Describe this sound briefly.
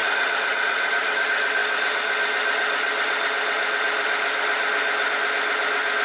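Electric-motor oil film strength testing machine running under load, its spinning ring rubbing against a steel test sample in oil heated to 100°C.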